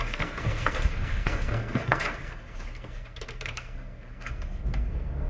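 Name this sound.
rumble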